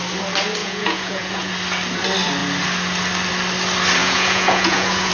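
Leafy greens sizzling as they are stir-fried in a wok over a wood fire, with the stirring utensil scraping and clicking against the pan. A steady low hum runs underneath, and the sizzling cuts off suddenly near the end.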